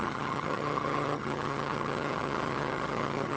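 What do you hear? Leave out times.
Swamp Runner longtail mud motor, a Predator 212 single-cylinder engine, running steadily at speed and pushing a loaded freighter canoe, close to the microphone.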